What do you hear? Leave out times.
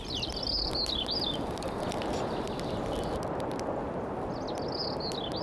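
Wood fire crackling in a small folding camp wood stove.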